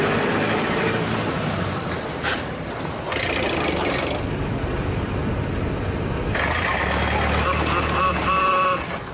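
Early motor car running along a street, its engine a steady low rumble, with people's voices in the background. Near the end there is a brief pitched sound over a heavier rumble.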